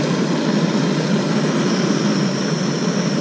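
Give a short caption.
Butter sizzling and foaming in a nonstick frying pan over a portable gas camp stove, together with the burner's steady hiss.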